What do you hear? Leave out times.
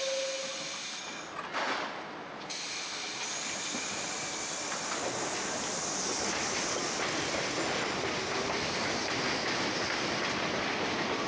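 R62A subway train on the 1 line: a two-note falling door chime.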